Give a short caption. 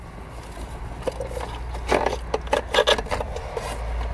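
Ratchet and oil filter cap socket clicking and knocking as the plastic oil filter housing cap on a BMW N47 diesel is unscrewed and lifted off.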